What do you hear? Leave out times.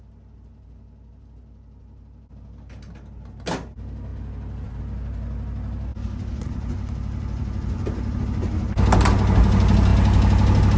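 Chainsaw revved over and over.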